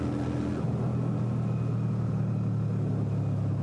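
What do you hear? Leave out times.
Stage 1 Harley-Davidson Sportster 883's air-cooled V-twin running through Vance & Hines Short Shots exhaust, heard from the rider's seat.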